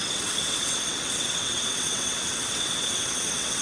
Iracambi - setled night
recorded at Iracambi, a NGO dedicated to protect and grow the Atlantic Forest